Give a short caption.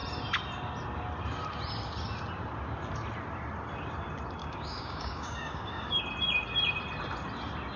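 Wild birds calling outdoors.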